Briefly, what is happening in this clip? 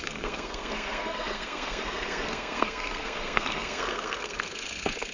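Mountain bike riding over a dirt singletrack: steady tyre noise over dirt and rocks, with the bike rattling and a few sharp knocks.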